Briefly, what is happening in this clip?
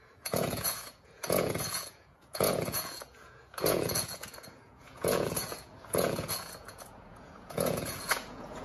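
Two-stroke Echo chainsaw being pull-started.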